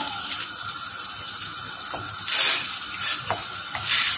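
Wooden spoon stirring a beef stock cube into a simmering tomato stew in a stainless steel pan, with two short scraping swishes about two and a half and four seconds in, over a low steady hiss.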